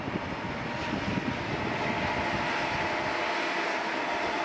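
Keisei AE-type Skyliner electric train approaching: wheels rumbling on the rails, growing louder, with a steady whine coming in about two seconds in.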